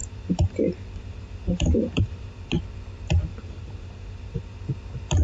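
Computer mouse buttons clicking several times at an irregular pace while blocks are connected in a Simulink diagram.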